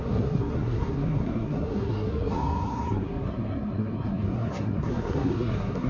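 Inside a Hyundai passenger elevator car: a steady low rumble from the car, with one short beep about two and a half seconds in.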